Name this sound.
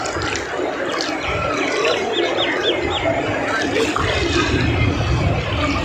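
bird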